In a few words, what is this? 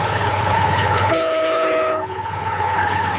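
freight train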